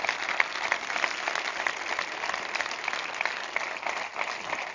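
Large audience applauding, many hands clapping together, the clapping thinning near the end.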